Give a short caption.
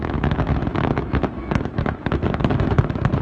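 Fireworks display: aerial firework shells bursting in a dense, continuous barrage with crackle.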